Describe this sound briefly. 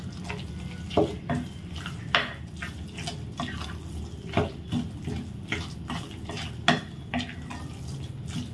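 Plastic paddle stirring and scraping a wet mix of grated cassava and palm sugar syrup in a glass bowl, with frequent small clicks and knocks against the bowl.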